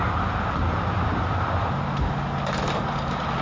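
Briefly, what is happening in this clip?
Idling emergency-vehicle engines giving a steady low hum.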